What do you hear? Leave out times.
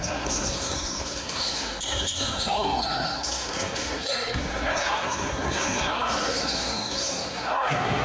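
Live sound of an indoor basketball game: many crowd voices calling and shouting over a basketball bouncing on the court, echoing in a large hall.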